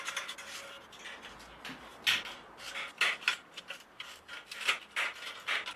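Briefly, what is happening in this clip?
Light-gauge galvanized steel drywall profiles (F47 channel) being handled and fitted: repeated metallic clicks, clanks and scraping of sheet metal.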